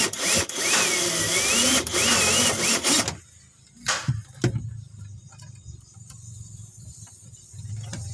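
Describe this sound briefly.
Cordless drill/driver driving screws: a string of short bursts.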